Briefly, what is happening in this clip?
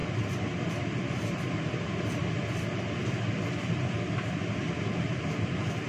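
Steady rushing kitchen noise.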